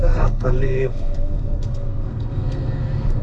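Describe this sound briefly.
Ponsse Scorpion King harvester running steadily while its H7 harvester head fells and processes a tree: a constant engine hum under a steady hydraulic whine, with scattered clicks and knocks.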